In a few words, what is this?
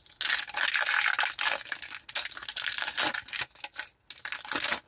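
foil wrapper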